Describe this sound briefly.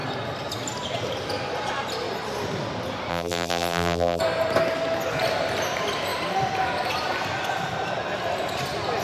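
Indoor basketball game in a large, echoing gym: a ball bouncing on the hardwood court, sneakers squeaking in short high chirps, and players and onlookers talking and calling out in an overlapping, unintelligible din.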